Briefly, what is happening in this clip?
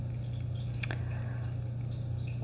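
Steady low background hum.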